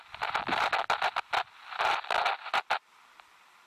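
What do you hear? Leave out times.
Linden vintage AM alarm clock radio being tuned across the band.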